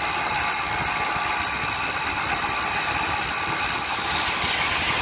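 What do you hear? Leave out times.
Engine of the vehicle carrying the camera running steadily at cruising speed along a paved road, with road and wind noise.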